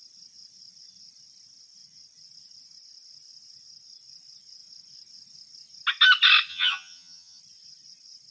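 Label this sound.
rooster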